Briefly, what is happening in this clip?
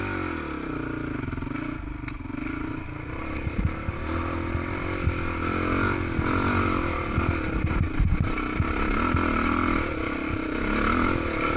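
Honda CRF450X single-cylinder four-stroke dirt bike engine idling steadily.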